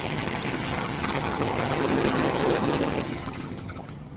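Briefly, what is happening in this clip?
Water gushing in a strong stream into a metal basin of skinned rabbit carcasses, rinsing the meat.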